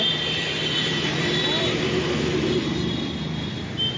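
Steady hum of a running engine or machine, with a faint high whine above it.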